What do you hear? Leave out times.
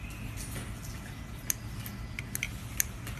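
Scattered sharp clicks of small plastic remote-control buttons being pressed.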